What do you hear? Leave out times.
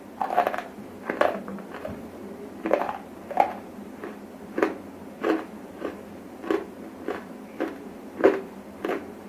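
Dry grey clay lumps being bitten and chewed right at a lapel microphone.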